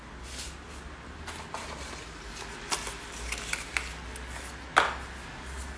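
Scattered small clicks and taps over a low steady hum, a few around the middle and one sharper, louder click about five seconds in.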